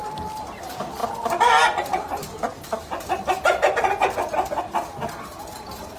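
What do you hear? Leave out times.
A flock of Black Tailed Red Marans chickens clucking.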